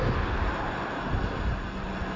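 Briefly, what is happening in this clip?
Wind rushing over a bike-mounted camera's microphone while cycling along a road, mixed with tyre and passing-traffic noise.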